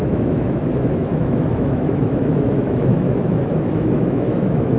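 Steady low rumble of room noise from a crowded hall, with no distinct events and no clear words.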